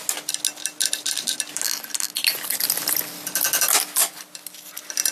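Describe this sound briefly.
Small steel machine parts being handled during reassembly: scattered clinks, taps and short scrapes of metal on metal.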